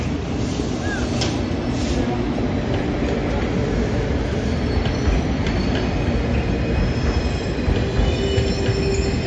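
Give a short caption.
Train running on the tracks: a steady rumble.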